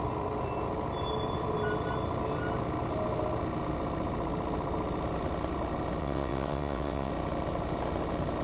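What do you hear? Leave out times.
Detroit Diesel Series 60 diesel engine of an MCI D4000 coach, heard from the rear seats.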